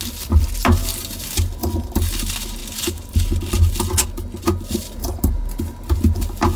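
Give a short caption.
Rustling and crinkling of a roll of white dot pattern paper being unrolled and smoothed flat over tissue pattern pieces on a table, with a few sharp taps.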